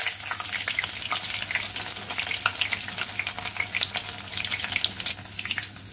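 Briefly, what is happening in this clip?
Potato-and-paneer boats deep-frying in hot oil: a dense sizzle and crackle.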